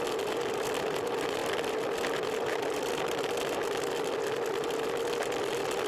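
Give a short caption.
Steady rush of wind and road noise on a bicycle-mounted camera's microphone at riding speed, with a constant mid-pitched hum underneath.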